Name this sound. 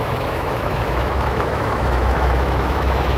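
fountain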